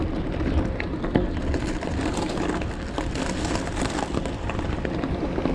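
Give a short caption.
Riding a bicycle with a chest-mounted camera: steady wind and rolling noise with scattered small clicks and rattles.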